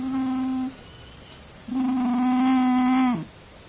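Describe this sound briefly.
A dog making long, low whining moans, three in a row, each held on one steady pitch.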